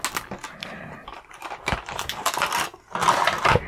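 Stiff clear plastic blister packaging crackling and clicking as it is handled and separated from its cardboard backing card, in short irregular bursts that are busiest and loudest near the end.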